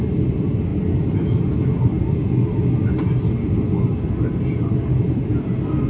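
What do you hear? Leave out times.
Airliner cabin noise: the steady, loud low drone of jet engines and airflow heard inside the passenger cabin.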